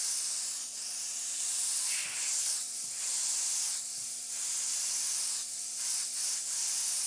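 Gravity-feed airbrush spraying white paint: a steady hiss of compressed air and atomised paint that eases briefly between strokes, over a faint steady hum.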